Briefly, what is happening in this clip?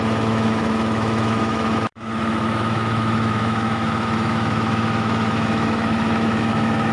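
Rice-husk grinding mill driven by a small stationary engine, running steadily as it grinds rice husks, with a steady whine over the engine's hum.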